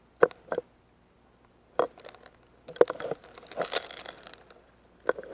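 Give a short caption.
Irregular bursts of crackling and clicking as surging water washes over and around a camera in a waterproof housing at the waterline of a rocky shore pool, with near silence between the surges.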